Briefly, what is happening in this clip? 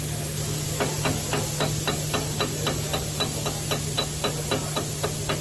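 Chipping hammer rapping on a weld bead to knock off the slag.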